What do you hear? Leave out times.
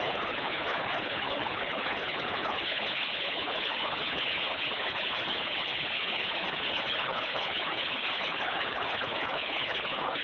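Speedboat under way at speed: a loud, steady rushing noise of the running boat.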